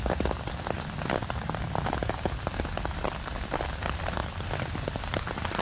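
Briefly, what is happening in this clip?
Steady rain falling on a tarp and the forest floor, many separate drops heard as fine ticks.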